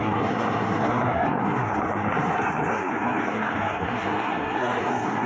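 Steady rushing roar of jet engines from an Airbus A380 taxiing, mixed with wind noise on the microphone.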